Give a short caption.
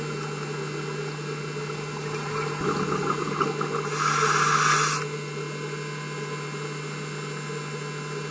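Scuba diver breathing through a regulator underwater.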